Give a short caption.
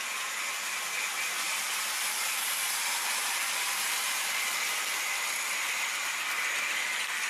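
OO-gauge model train running on the layout.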